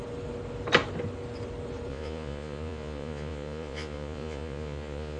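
Steel arbor press and coin ring reducing die being worked by hand: one sharp metal-on-metal click about half a second in, then a few faint ticks, over a steady background hum.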